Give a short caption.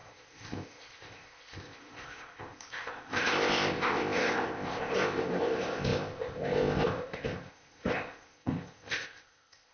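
Chalk line reel paying out its line: scattered knocks and clicks of handling the line and reel.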